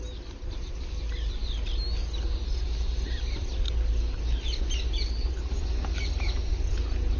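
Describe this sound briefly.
Outdoor ambience: scattered short, high bird chirps over a low, steady rumble, with a few faint clicks.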